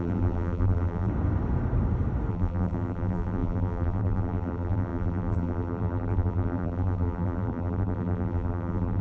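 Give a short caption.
Steady road noise inside a car cruising at freeway speed: a low, even rumble of tyres and engine.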